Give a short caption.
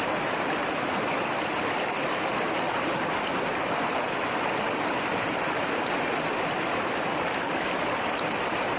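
Shallow rocky stream rushing over stones, a steady, unbroken rush of water.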